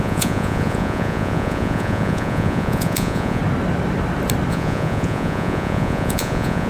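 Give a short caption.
Fine dissecting scissors snipping through a crayfish's tail cuticle: a few sharp clicks.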